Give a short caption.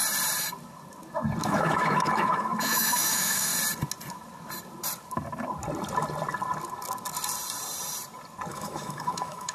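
Scuba diver breathing through a regulator underwater.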